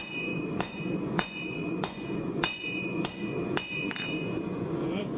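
Hand hammer striking red-hot square steel bar stock on an anvil, about two blows a second, each with a bright metallic ring, as the bar is drawn to a point by hitting two sides. The blows stop about four seconds in.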